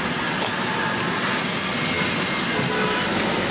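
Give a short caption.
Steady outdoor background noise, a low rumble with hiss, broken by a few faint clicks.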